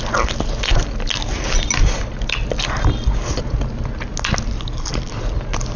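Chicken biryani eaten by hand, picked up close: chewing with irregular sharp, crisp clicks and crunches.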